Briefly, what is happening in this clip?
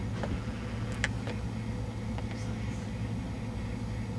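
Steady low background hum with a few faint, short clicks.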